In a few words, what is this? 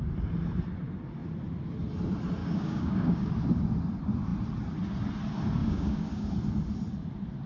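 wind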